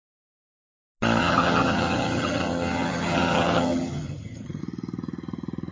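Motorcycle engine starting abruptly about a second in, held at high revs, then falling back around four seconds in. It gives way to a motorcycle running at low revs with a rapid, even pulsing.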